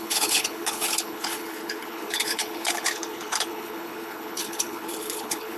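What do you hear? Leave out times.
Irregular light metallic clinks and clanks as the steel parts of a home-made oven rocket stove are handled, including its wire-mesh basket, grill rack and drawer handle. A steady low hum runs underneath.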